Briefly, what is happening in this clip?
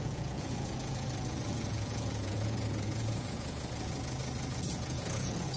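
Heavy farm machinery's diesel engine running steadily with a deep hum.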